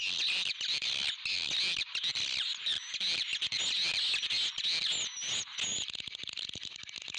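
A dense, continuous chorus of many small birds twittering high and fast, with one whistled call rising and falling about two-thirds of the way through.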